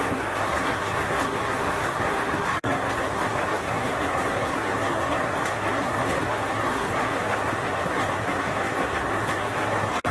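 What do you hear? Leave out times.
A motor or engine running steadily, with an unchanging hum.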